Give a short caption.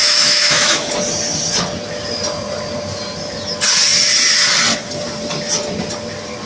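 Automatic facial tissue film packing machine running.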